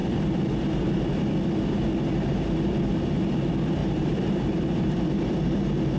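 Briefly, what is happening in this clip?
Jet airliner taxiing, heard from inside the passenger cabin: a steady engine and cabin hum with a thin high tone above it, unchanging throughout.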